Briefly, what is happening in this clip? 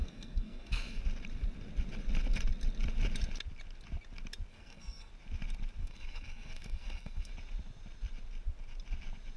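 Cannondale Trail 7 mountain bike riding a rough dirt trail: tyres rumbling over the ground, wind buffeting the camera microphone, and the bike rattling and knocking over bumps.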